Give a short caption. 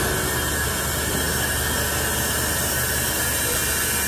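Nitrogen cylinders being charged on a filling manifold: a steady mechanical hum with a high hiss of gas flowing.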